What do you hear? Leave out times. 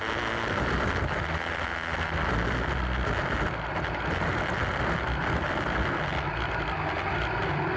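Kawasaki ZX-12R inline-four motorcycle engine in a kartcross buggy, heard onboard, revving up and down repeatedly as the buggy is driven hard on dirt.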